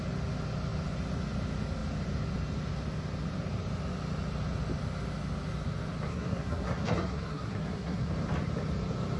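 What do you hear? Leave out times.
Hitachi Zaxis 280 crawler excavator's diesel engine running steadily while the boom and arm are worked, with a few sharp knocks.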